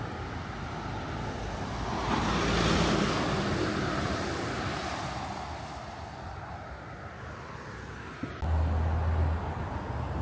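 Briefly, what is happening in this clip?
Heavy trucks passing on a highway.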